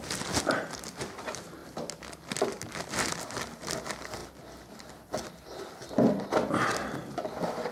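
A cloth rag scrubbing and crumpling against the underside of a motorcycle engine, wiping off oily grime, in irregular scratchy rustles. There is one sharper knock about five and a half seconds in.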